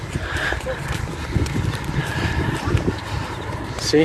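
Footsteps on a paved walkway, uneven soft footfalls over a low rumble on the phone's microphone.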